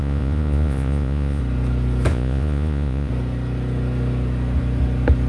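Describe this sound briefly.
Steady low electrical or mechanical hum of room background noise, with a few faint clicks scattered through it.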